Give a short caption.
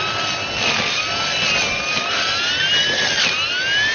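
Makita cordless string trimmer running, its electric motor giving a high whine that wavers and glides upward in pitch as it cuts grass.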